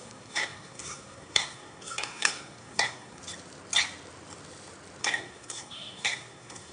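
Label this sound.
stirring spoon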